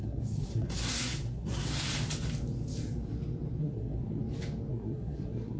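A few brief rustling noises, the strongest between about a half and three seconds in and a shorter one about four seconds in, over a steady low hum.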